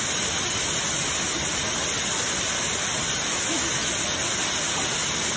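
A waterfall's steady rush of falling water, an even hiss with no breaks.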